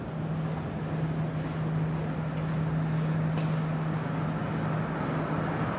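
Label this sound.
traffic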